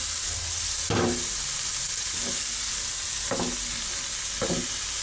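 Sliced Chinese cabbage and carrot sizzling steadily in butter in a frying pan, with one sharp knock about half a second in as the rest of the cabbage is tipped in from a plate. Then a silicone spatula stirs and taps against the pan a few times.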